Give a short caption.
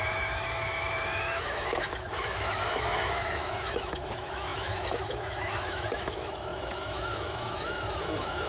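Electric drive motor and gearbox of a radio-controlled dump truck whining as it drives over dirt.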